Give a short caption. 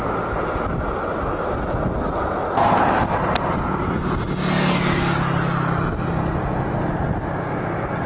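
Road traffic: cars passing by over a steady rumble, three of them swelling up and fading away in turn.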